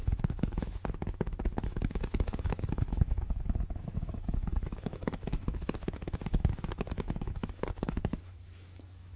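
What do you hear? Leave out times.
Very fast fingertip tapping and scratching on a small handheld object held close to the microphone.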